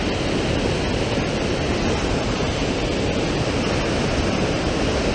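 Mountain creek running high, white water rushing and cascading over boulders in a steady, unbroken rush.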